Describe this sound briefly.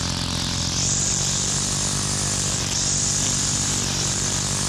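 Gas string trimmer engine running at high throttle while the line cuts grass along a sidewalk edge, its pitch shifting a couple of times.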